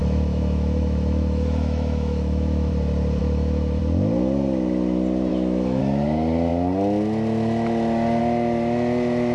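Side-by-side UTV engine idling steadily, then throttled up about three and a half seconds in: the pitch rises, dips briefly and climbs again to hold at a higher pitch as the machine pulls away over the sand.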